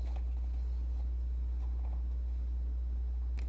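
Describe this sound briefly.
Steady low electrical hum on the recording.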